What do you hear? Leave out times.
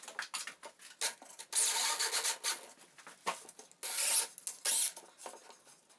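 Woodworking tool noise: a run of short loud bursts.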